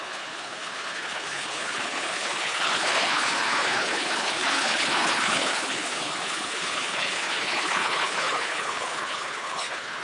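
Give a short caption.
Road traffic on a city street: cars and motorbikes passing, a steady wash of engine and tyre noise.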